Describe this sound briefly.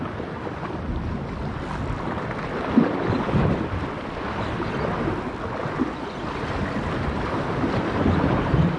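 Sea surf washing against shore rocks, with wind buffeting the microphone.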